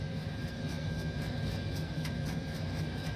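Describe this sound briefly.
Steady machinery hum with a high whine, with faint, irregular light clicks and scrapes from a hand tool deburring the inside of a cut copper pipe end.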